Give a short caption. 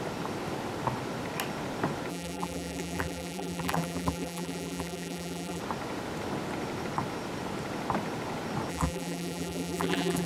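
Single-pin picking of a BKS euro-cylinder.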